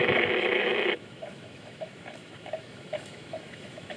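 A loud, harsh sound lasting about a second at the start, beginning and ending abruptly, then water buffalo cropping grass as they graze: small tearing crunches about two to three times a second.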